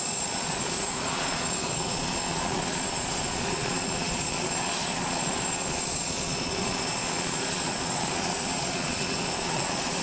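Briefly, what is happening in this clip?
Steady jet whine from Air Force One, a Boeing 747: several even, high tones over a rushing noise, with no change in level.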